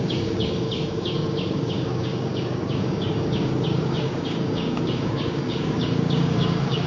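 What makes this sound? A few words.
insect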